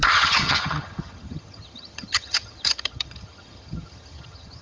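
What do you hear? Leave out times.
A Marlin Model 80 bolt-action .22 LR rifle fires one sharp shot.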